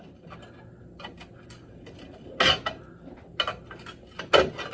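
Steel pry bar levering an old snowmobile ski wear bar off its studs: light metal scraping and clicking, with louder metallic clanks about two and a half and four and a half seconds in.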